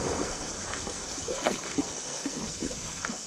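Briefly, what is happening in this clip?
Inflatable raft on a river: water rushing and splashing around the boat, with scattered short splashes and knocks.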